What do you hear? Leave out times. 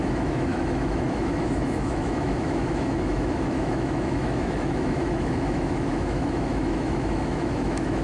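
Cabin noise inside an Airbus A320 on descent, heard beside the wing: the turbofan engine and rushing air make a loud, even rumble with a faint steady high whine over it.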